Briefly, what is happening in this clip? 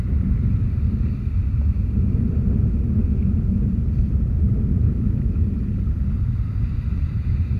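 Steady low rumble of wind buffeting an action camera's microphone, over small sea waves washing in the shallows.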